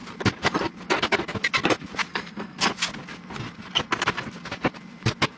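Aviation tin snips cutting through a sheet-metal duct pipe: a quick, uneven string of sharp metallic snips and crunches, several each second, as the blades bite along the cut.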